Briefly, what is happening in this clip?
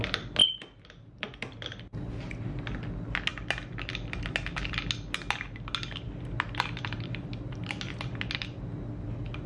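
Metal spoon stirring ice cubes and fruit in a glass goblet of milky fruit ice: repeated clinks of spoon against glass and ice, in irregular clusters.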